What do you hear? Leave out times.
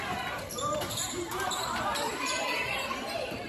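Basketball bouncing on a hardwood gym floor during live play, with spectators talking and calling out over it, echoing in the large gym.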